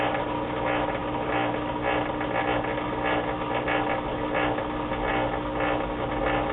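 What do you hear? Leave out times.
Steady hum of aquarium air-pump and filter equipment.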